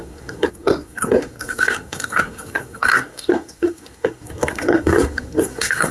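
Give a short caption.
Wet chalk coated in clay paste being bitten and chewed: soft crunching and wet mouth clicks in an irregular run.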